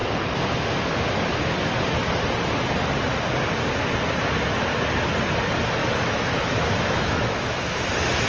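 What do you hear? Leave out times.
Steady rush of falling water from the seven-tiered Fudō Nanae-no-taki waterfall, heard across the gorge.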